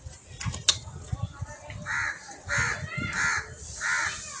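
A crow cawing, about five short caws in quick succession from about two seconds in, with a sharp click just under a second in.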